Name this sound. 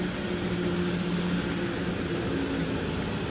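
bus engine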